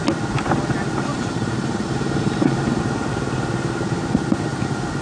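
Steady hum of a motor vehicle engine running in the background, with a few short sharp clicks, the loudest under half a second in.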